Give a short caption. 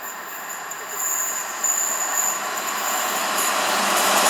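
Electric multiple-unit passenger train running through the station without stopping. A high ringing from the rails comes first as the train approaches.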